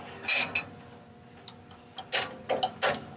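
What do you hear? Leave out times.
Homemade steel bench vise and steel pipe handled on a steel table.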